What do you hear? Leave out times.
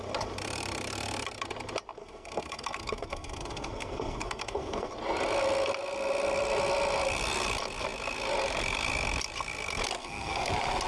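A Propain Tyee mountain bike rolling fast over a dirt and gravel trail, heard from a camera mounted on the bike: tyres crunching over loose stones, with the bike rattling and knocking over bumps.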